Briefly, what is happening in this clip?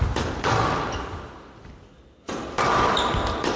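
Squash rally on a glass show court.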